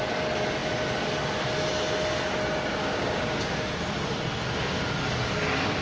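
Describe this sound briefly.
Airbus A330-300's Rolls-Royce Trent 700 turbofans at takeoff thrust, running loud and steady through the takeoff roll and climb-out.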